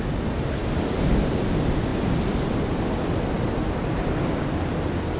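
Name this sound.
rumble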